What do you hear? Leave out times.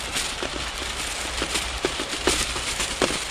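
Bicycle tyres rolling over a thin layer of snow on dry fallen leaves: a continuous crackle of crunches and small clicks, with the bike's rattles and a low steady rumble underneath.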